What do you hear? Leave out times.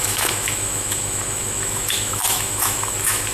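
A person eating by hand, close to the microphone.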